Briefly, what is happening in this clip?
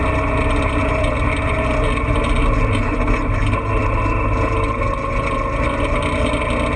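Off-road vehicle's engine running at a steady, even speed while driving a rough dirt track, its pitch wavering only slightly, over a constant low rumble.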